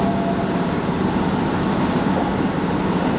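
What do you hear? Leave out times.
Keihan 9000 series eight-car electric train running slowly into a station platform, a steady running noise of wheels and motors.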